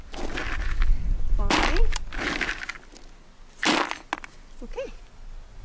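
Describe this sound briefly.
Plastic buckets and lids knocking and clicking as they are handled, with handfuls of horse feed pellets dropped into a plastic bucket.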